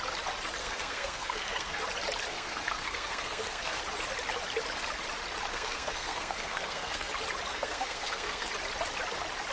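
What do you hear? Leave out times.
A small stream spilling over wet rocks in a low cascade: a steady trickling and splashing of water, flecked with small droplet splashes.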